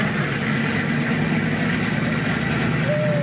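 The B-29 Superfortress's Wright R-3350 eighteen-cylinder radial engines idling during start-up, a steady heavy chugging drone. About three seconds in, a thin whine joins it and slides slightly down in pitch.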